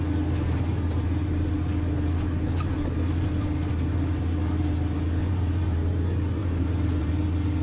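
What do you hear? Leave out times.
New Holland tractor engine running at a steady working speed, heard from inside the cab, a constant low drone with no change in pitch.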